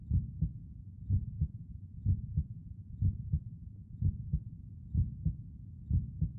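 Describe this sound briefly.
Human heartbeat.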